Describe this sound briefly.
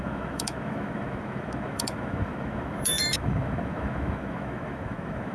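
Steady background noise with no clear source.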